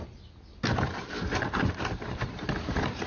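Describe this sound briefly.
Handling noise from a soft carry case and cardboard box being picked up and turned over: a sharp click.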